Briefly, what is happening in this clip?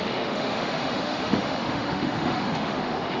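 Ocean surf breaking and washing steadily on a sandy beach.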